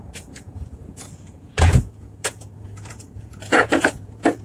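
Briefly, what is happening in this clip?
Footsteps and a run of clicks and knocks as an electric power shovel is carried over and set down on asphalt.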